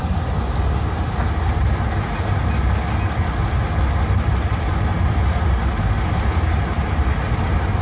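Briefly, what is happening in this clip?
Diesel engine of a JR Shikoku 1550-type railcar idling at the platform.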